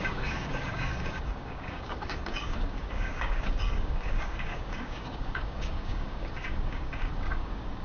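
Light clicks and knocks of a Coleman 286A gasoline lantern being handled, its fuel valve knob turned, over a steady low rumble.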